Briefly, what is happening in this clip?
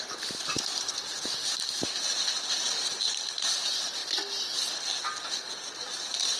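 Cooking over a fire: a steady sizzling hiss with many sharp crackles and pops throughout, as of greens cooking in a hot pan.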